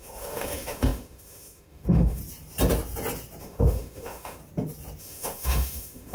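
Cardboard shipping carton being handled: flaps folded open and the box inside pushed and scraped, giving irregular rustles, scrapes and bumps, the sharpest bump about two seconds in.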